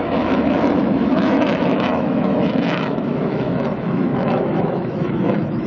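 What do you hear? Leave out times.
MiG-29 fighter's twin RD-33 turbofan engines as the jet flies overhead: a loud, steady jet noise with no break.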